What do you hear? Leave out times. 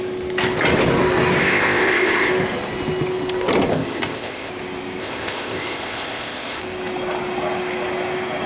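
VDL Citea SLE-129 Electric bus at a stop.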